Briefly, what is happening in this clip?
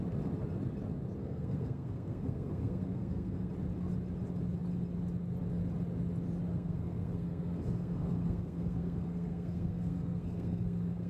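Airbus A320 jet engines and airflow heard inside the cabin over the wing as the airliner rolls out on the runway after landing: a steady rushing rumble with a constant low hum.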